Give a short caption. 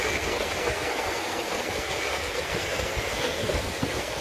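Steady rush of water, with an irregular gusty low rumble underneath.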